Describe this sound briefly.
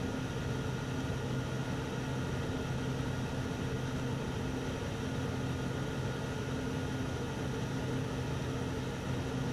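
Steady drone of a turboprop airliner's engines and propellers heard from inside the cabin as it descends to land, a low hum with a few steady tones and no change in pitch.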